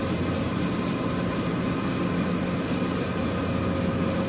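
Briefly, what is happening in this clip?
Large container ship's machinery droning steadily as the hull passes close by: an even rumble with a constant low hum and a few fainter steady higher tones.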